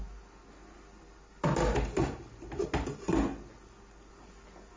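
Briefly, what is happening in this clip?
Kitchen dishes and cutlery clattering.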